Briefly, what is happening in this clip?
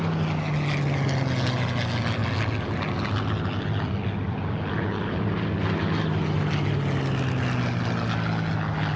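World War II piston-engined propeller fighters flying low passes overhead; the engine drone falls in pitch each time an aircraft goes by, several times over.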